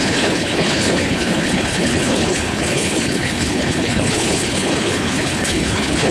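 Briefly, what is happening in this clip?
Freight cars of a passing train rolling by: refrigerated boxcars, tank cars and covered hoppers. Their steel wheels on the rail make a steady rumble.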